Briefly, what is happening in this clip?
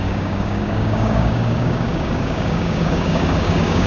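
Leyland National Mk2 bus engine running as the bus pulls away and passes, with tyre hiss on the wet road.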